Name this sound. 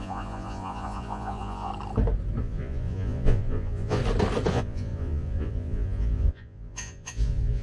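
pouring liquid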